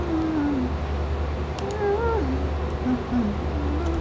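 Several short pitched calls that slide in pitch: a falling one at the start, a rise-and-fall about two seconds in, and two short notes near the end. They sound over a steady low hum, with a few faint clicks in the middle.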